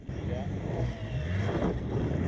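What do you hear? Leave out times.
Traxxas X-Maxx electric RC monster truck driving on dirt, its brushless motor whining up and down in pitch as the throttle is worked over a low rumble of tyres on the ground.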